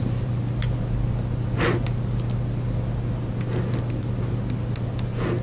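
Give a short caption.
Small neodymium magnetic balls clicking as they snap onto one another, a scattered series of short sharp clicks with a few softer rubbing sounds between them.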